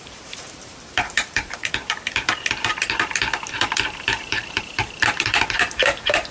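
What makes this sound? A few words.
stirring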